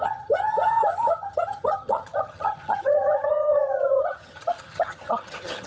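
High-pitched whining, howl-like cries: a quick string of short arching notes, then a longer note that falls away about three and a half seconds in, after which it goes quiet apart from faint scattered sounds.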